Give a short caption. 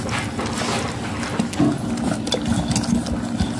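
Puppies licking and chewing half-frozen raw food in a stainless steel bowl.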